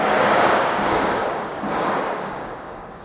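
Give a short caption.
Men's voices in a crowd.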